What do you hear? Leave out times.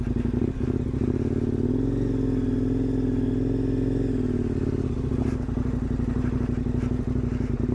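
KTM 1090 Adventure R's V-twin engine running as the motorcycle is ridden off. The pitch rises and falls with the throttle.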